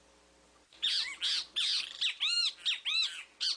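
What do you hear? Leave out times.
Great kiskadee (bem-te-vi) calling.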